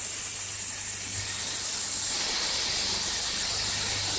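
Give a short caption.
An automatic screw-and-parts assembly machine running, with vibratory bowl feeders and pneumatic actuators.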